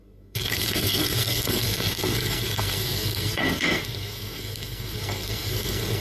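Sliced onions sizzling as they fry in butter in a pan, stirred, with small clicks throughout. The sizzling starts suddenly just under half a second in. About three and a half seconds in come two loud sharp knocks of the stirring utensil against the pan.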